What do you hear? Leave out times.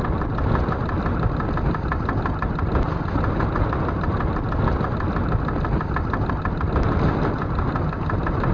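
Kubota single-cylinder diesel engine on a small outrigger fishing boat, running steadily with an even, fast chug.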